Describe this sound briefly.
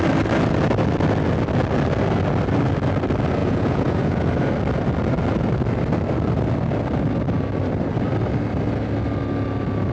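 Yamaha Ténéré 700's 689 cc parallel-twin engine accelerating through the gears.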